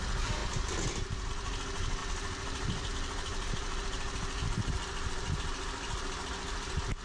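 Honda Activa scooter's single-cylinder engine idling steadily after its rebuild, running evenly 'like a clock'.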